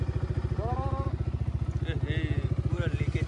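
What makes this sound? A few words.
motorcycle engine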